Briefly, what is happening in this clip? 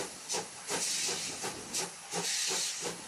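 Two-cylinder DR class 52 2-10-0 steam locomotive 52 1360-8 accelerating with a train: its exhaust chuffs come steadily faster, over a constant hiss of steam from the open cylinder drain cocks.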